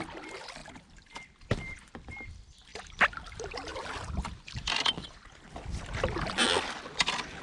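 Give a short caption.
Kayak paddles dipping and pulling through shallow river water: irregular splashes and drips over steady water and wind noise.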